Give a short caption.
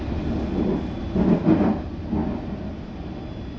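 Interior of a London Underground S7 Stock train on the move: a steady rumble of wheels and running gear.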